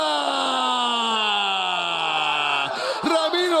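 A football commentator's long drawn-out shout celebrating a goal, one held call for about three seconds whose pitch falls steadily before he breaks back into rapid talk.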